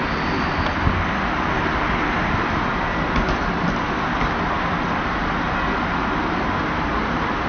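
Steady rushing rumble of an ÖBB regional electric train rolling away in the distance, with a pigeon's wings flapping near the start.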